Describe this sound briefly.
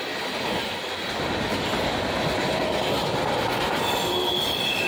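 Empty coal hopper cars of a long freight train rolling past with a steady rumble and rattle of wheels on rail.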